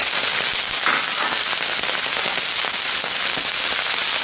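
Cubed liver frying in olive oil on a hot cast-iron tawa: a steady sizzle with many small pops and crackles, the pieces freshly dropped into the hot oil.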